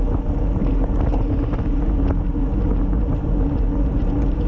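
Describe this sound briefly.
Wind rushing over the microphone of a handlebar-mounted camera on a road bike at riding speed, with a steady hum of tyres on asphalt.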